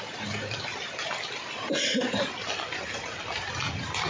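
Steady hiss of rain falling on a swollen, flooded river, with one short, loud noise about two seconds in.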